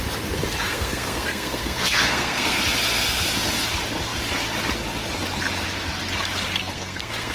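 Water poured from a bucket into a steel tray over a still-hot copper casting, quenching it: splashing and sloshing that starts with a loud splash about one and a half seconds in, then runs on as a steady pour.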